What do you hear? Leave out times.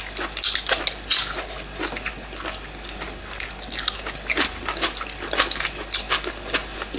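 Close-miked mukbang eating sounds: chewing and lip-smacking as two people eat soft yam fufu and bitter leaf cocoyam soup by hand, with irregular short wet clicks and smacks.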